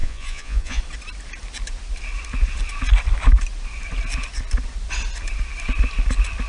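Water lapping and knocking against a plastic fishing kayak's hull in a run of small bumps, with a spinning fishing reel whirring in bursts of about a second, several times, as it is wound.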